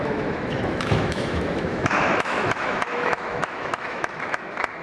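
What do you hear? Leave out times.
A table tennis point ends with a short loud burst of cheering from the hall.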